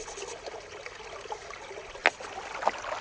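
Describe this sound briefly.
Water trickling and splashing in a shallow stream as river stones are washed in it by hand.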